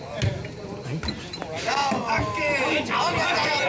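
A football struck with a single thud about half a second in, followed by a couple of lighter knocks. Then, from about two seconds in, many spectators' voices shout and talk over one another.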